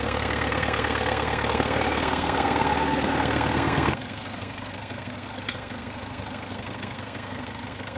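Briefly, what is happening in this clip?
Two four-cylinder diesel tractor engines running together as a tandem-coupled tractor drives, a steady engine sound that grows gradually louder.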